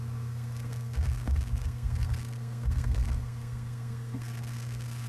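Steady low electrical hum from the microphone, with two short clusters of soft thumps and clicks about one and two and a half seconds in, from typing on a computer keyboard.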